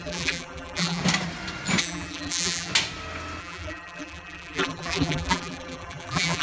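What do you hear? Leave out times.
Automated side-loader garbage truck running on natural gas, working through a line of carts: the engine drones while the hydraulic arm whines up and down, grabbing, lifting and dumping each cart.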